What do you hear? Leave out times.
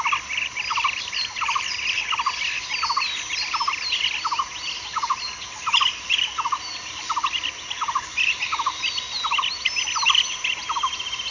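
Outdoor bird chorus of quick chirping calls.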